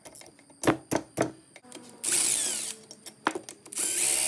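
A few sharp clicks of a socket and extension being fitted onto a bolt head, then two short bursts of a cordless power driver spinning out a 12 mm case bolt from a Subaru EJ engine block through a long socket extension, the second burst near the end.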